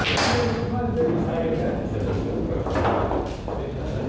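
Pool balls on a sinuca table: a sharp knock as the cue ball strikes the object ball shortly after the start, and another sharp knock about three seconds in.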